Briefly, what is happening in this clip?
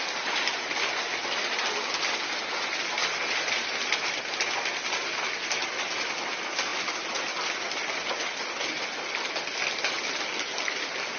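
Heavy rain falling steadily: a dense, even hiss with many small sharp drop ticks.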